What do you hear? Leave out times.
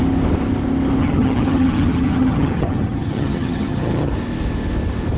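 Motorboat engine running underway, its pitch shifting a few times, with wind buffeting the microphone and water rushing past the hull.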